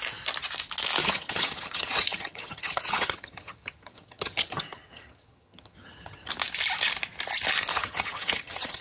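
Foil Pokémon booster pack wrapper crinkling in the hands, in two spells of rustling with a short pause between; the pack is torn open in the second spell, loudest about seven and a half seconds in.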